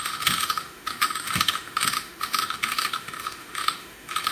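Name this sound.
Stirling engine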